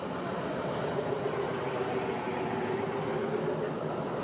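Passenger train coaches rolling past at close range, their wheels running over the rails in a steady, loud rush with a steady tone held through it.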